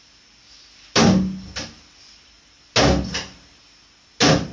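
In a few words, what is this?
spice tin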